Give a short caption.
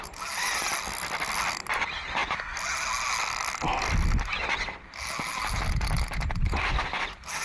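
Spinning reel being cranked to wind in line, a steady mechanical whirr of the rotor and gears broken by short pauses.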